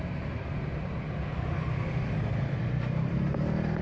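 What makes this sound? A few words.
traffic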